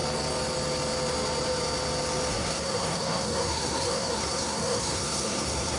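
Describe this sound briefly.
A 1500 kW diesel generator set running.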